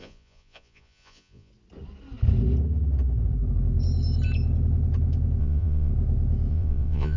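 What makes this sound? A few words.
car engine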